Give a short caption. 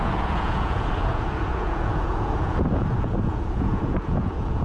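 Steady rush of wind on the microphone and tyre-on-asphalt road noise from a road bicycle riding along, heaviest in the low end.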